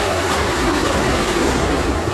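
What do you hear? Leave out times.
Small river car ferry under way: its engine runs with a steady low hum while the propeller wash churns the water alongside the hull.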